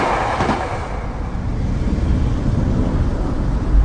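Commuter train running past; its noise drops away suddenly about a second in, leaving a low rumble.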